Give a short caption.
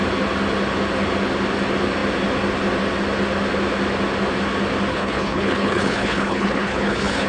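Heuliez GX 137 city bus standing at idle, its engine and auxiliaries running with a steady hum.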